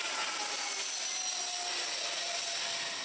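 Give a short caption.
Business jet's engines passing low overhead on landing approach.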